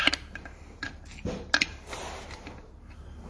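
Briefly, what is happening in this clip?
Scattered light metallic clicks and clinks of engine case cover bolts being started by hand with a small driver on a Honda GL1500 Gold Wing engine.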